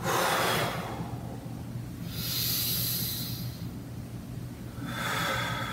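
A person breathing hard through a repeated yoga movement: a sharp breath out just after the start, a softer, longer breath in around the middle, and another breath near the end with a faint whistling tone.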